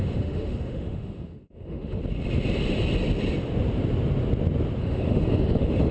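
Wind rushing over the microphone of a paraglider pilot's harness-mounted camera in flight: a steady low buffeting rumble. It cuts out briefly about one and a half seconds in and again near the end.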